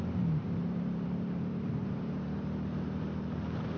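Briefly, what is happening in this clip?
Harley-Davidson V-twin motorcycle engine running at road speed, heard from the rider's seat with wind and road rush.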